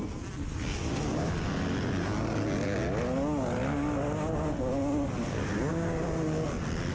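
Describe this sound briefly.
MX1-class motocross bike engine heard close up from the rider's helmet, revving hard and easing off again and again with throttle and gear changes, with other bikes' engines close by.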